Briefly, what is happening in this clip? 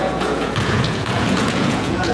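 Basketball gym sounds in a large echoing hall: balls bouncing, knocks and voices.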